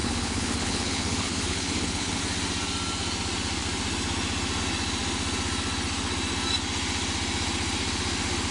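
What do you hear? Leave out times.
Large sawmill band saw running steadily, ripping teak boards that are pushed through the blade by hand.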